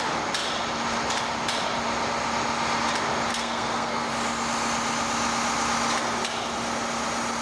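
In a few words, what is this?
heavy machinery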